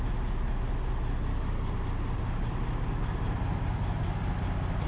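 Semi truck's diesel engine running steadily at low speed, an even low rumble with no change.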